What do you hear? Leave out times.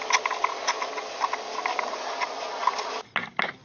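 Two gel pens writing on paper at once, their tips making short, irregular ticks and light scratches.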